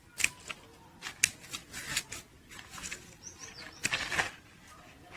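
Scissors snipping grapevine stems, with two sharp clicks about a half and one and a half seconds in, among rustling of the vine's leaves as it is handled.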